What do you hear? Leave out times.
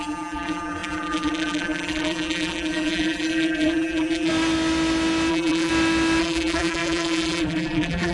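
Race car engine heard onboard, accelerating hard out of a corner.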